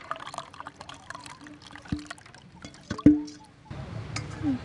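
Chunky chili-garlic sauce pouring and dribbling from a stainless steel bowl into a ceramic bowl, with a run of small wet drips and ticks. About two and three seconds in come two knocks that make the metal bowl ring briefly; the second knock is the loudest.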